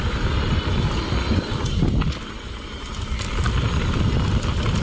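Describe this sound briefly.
Mountain bike riding fast down a dirt trail: wind buffeting the microphone over the rumble of the tyres, with many small knocks and rattles from the bike over rough ground.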